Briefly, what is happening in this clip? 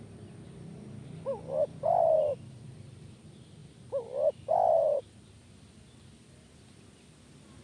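Spotted dove cooing.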